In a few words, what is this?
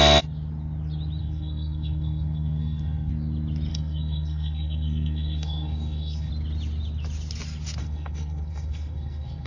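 tire inflator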